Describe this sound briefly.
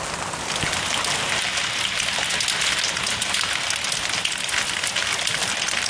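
Rain falling steadily: a dense hiss made of many small drop patters.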